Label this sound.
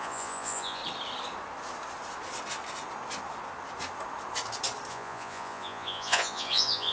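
bird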